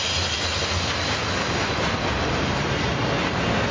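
Double-stack container well cars of a Norfolk Southern intermodal freight train rolling past, with steady steel-wheel-on-rail noise and a faint, thin high-pitched wheel squeal over it.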